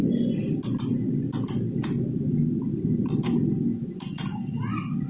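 Computer mouse clicking: four quick pairs of sharp clicks over a steady low hum.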